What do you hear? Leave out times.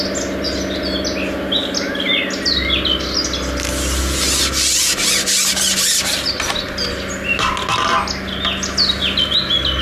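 Birds chirping and singing with many short calls, over a faint low steady hum.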